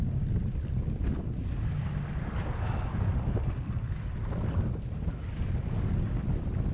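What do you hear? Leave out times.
Twin Suzuki outboard motors running steadily under way, a constant low rumble, with wind buffeting the microphone and water rushing past the stern.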